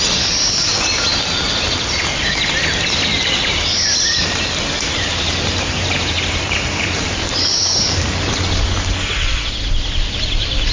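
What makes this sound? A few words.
bird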